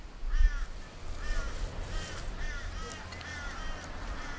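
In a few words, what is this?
crow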